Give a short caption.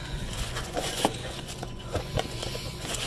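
Clear plastic bag crinkling and rustling as a hand handles it inside a cardboard box, with a few light knocks and taps scattered through.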